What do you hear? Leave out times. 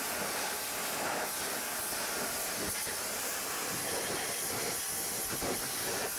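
Pressure washer jet spraying water against a tractor's rear hitch linkage: a steady, loud hiss of high-pressure spray.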